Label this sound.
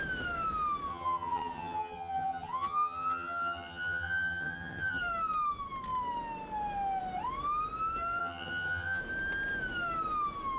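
siren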